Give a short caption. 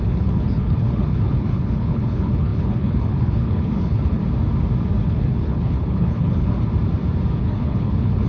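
Steady in-cabin noise of an Embraer E175 regional jet on approach with its landing gear extended: a loud, deep, unbroken rumble of airflow and engines, with a faint steady hum above it.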